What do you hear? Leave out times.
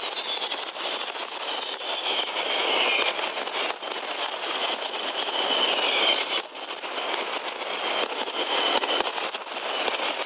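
Mascletà barrage of firecrackers (masclets).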